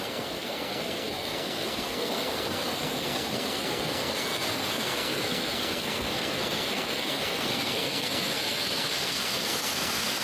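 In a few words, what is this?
running water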